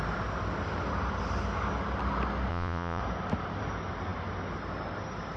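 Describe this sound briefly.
Steady low rumble and hum of a freight train standing with its diesel locomotives idling.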